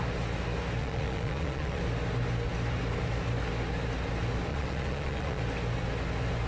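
A steady low hum under a soft, even hiss: a stainless steel pot of hot, foaming soap and papaya-leaf mixture simmering on an electric hot plate as it is stirred.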